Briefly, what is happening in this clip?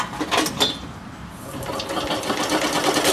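Old Howard Junior rotary tiller's Sturmey Archer dry-sump engine being started: a few knocks.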